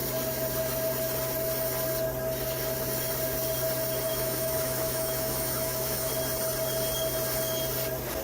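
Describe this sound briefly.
Electric pottery wheel motor humming steadily, with the scratch of a loop trimming tool shaving leather-hard clay from the foot of an inverted bowl.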